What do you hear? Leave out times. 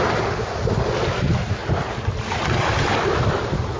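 Small waves washing in on the shore.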